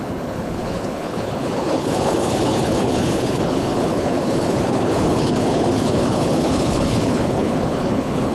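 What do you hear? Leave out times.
Ocean surf breaking on a beach: a steady low rush of water, with a wave breaking and washing in louder.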